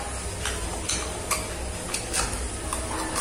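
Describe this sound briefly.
Close-miked eating sounds: wet chewing clicks and lip smacks from a mouthful of rice and pork curry eaten by hand, in irregular sharp clicks.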